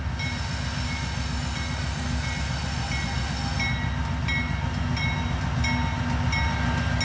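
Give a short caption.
Norfolk Southern GE AC44C6M diesel-electric freight locomotives approaching and passing close by while holding a long train back on a downgrade, their engine rumble growing steadily louder as they draw alongside.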